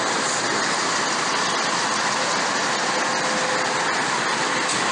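Diesel engines of fire trucks running close by amid street traffic: a steady rumble with a faint steady hum.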